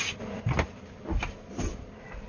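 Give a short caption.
Footsteps on a hard floor passing close by.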